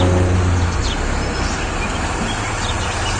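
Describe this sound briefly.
Steady outdoor background rumble.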